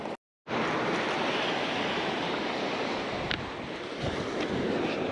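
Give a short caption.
Ocean surf breaking and washing up the beach, with wind buffeting the microphone.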